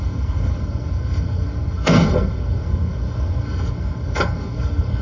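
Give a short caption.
Bean bags thudding against a wooden cornhole board.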